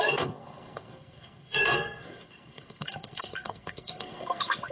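A small glass jar and its lid handled on a kitchen counter: a brief knock at the start, a sharp glassy clink about two seconds in, then a run of light clicks and ticks.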